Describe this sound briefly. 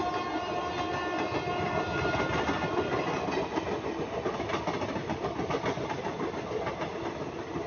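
Passenger coaches of the Netaji Express rolling slowly past at under 30 km/h.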